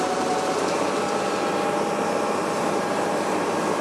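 Boat engine running steadily under way, with the rush of the wake and wind.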